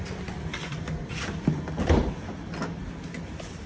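Tesla Model 3 driver's door being opened and someone climbing in: a few light clicks, then a sharp knock about two seconds in.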